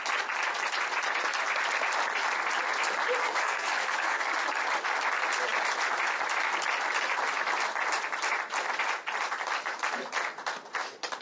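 Audience applauding: a dense, steady clapping for about ten seconds that thins to a few scattered claps and dies away near the end.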